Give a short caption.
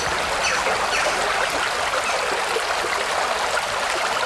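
Steady rush of running water, like a small stream, with faint short high chirps scattered through it.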